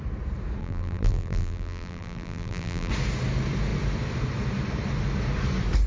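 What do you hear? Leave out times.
Running noise of a car heard from inside the cabin while driving: a steady low engine and road rumble.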